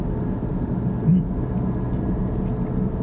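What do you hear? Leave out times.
A vehicle engine running steadily on the move.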